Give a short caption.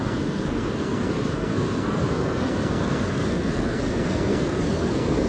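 Heavy ocean surf breaking and washing up the beach, with wind buffeting the microphone.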